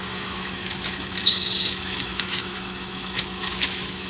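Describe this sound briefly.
Pond water pump humming steadily under a crackly trickle of water.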